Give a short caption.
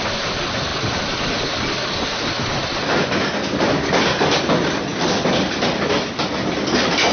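Heavy hail falling.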